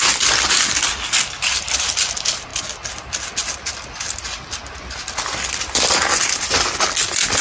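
Footsteps and a dog's paws crunching on loose gravel, louder in the first second or so and again from about six seconds in, quieter in between.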